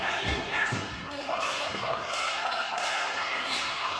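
A basketball being dribbled on a hardwood gym floor, bouncing several times at an uneven pace, over the overlapping voices of players and spectators.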